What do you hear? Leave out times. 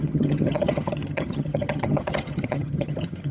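Gravel bike riding over rough, bumpy grass: a continuous run of irregular rattles and knocks from the jolting bike, mixed with tyre noise.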